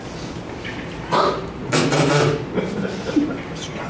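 A man's voice making two short wordless vocal sounds, a brief one about one and a half seconds in and a longer one at about two seconds.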